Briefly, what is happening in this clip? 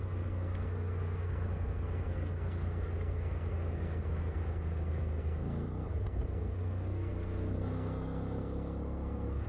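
Ford Mustang's 5.0-litre V8 heard from inside the cabin, pulling through the gears on the 10-speed automatic, its note climbing and dropping back several times.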